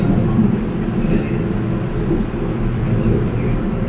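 Gurgaon Rapid Metro train running on elevated track, heard from inside the car: a steady low rumble of the train in motion, with a faint steady hum above it.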